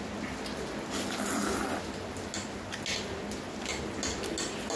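A short wet eating noise about one and a half seconds in, then a metal fork clicking against a ceramic plate about six times as noodles are twirled on it.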